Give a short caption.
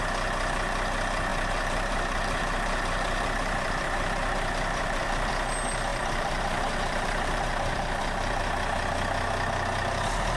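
Mercedes-Benz Integro intercity coach's diesel engine running loudly as the coach pulls away and turns.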